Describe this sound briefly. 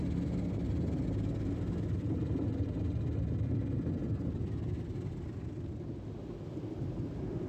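AVW tunnel car wash equipment heard from inside the car: a steady rumble of machinery with water spraying and sheeting over the car's glass and body.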